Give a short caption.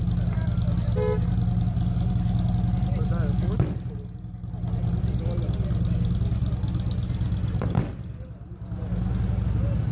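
Aerial firework shells bursting: a heavy low rumble with repeated sharp bangs that briefly choke the phone's microphone several times, and crowd voices under it.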